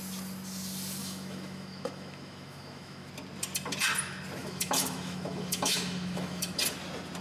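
A trigger spray bottle hisses as it is squirted onto the torch-heated, rusted track-adjuster nut of a crawler dozer. About three and a half seconds in, a hammer starts striking the seized adjuster, a series of sharp metallic blows about once a second, to shock the nut loose.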